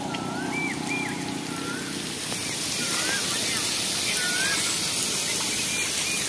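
Water spraying from a leaking water pipe: a steady hiss that grows louder about two seconds in. A bird calls in short, curved whistled notes, about one a second.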